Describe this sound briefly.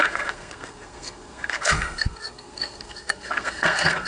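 Hands handling the parts of a Sony TFM-7350W portable radio during reassembly: irregular clicks, knocks and short scrapes of plastic and metal parts.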